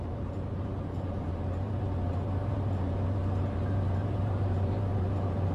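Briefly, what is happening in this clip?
Motor vehicle engine and road noise at highway speed, a steady low drone.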